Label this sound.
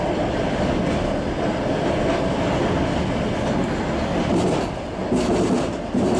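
train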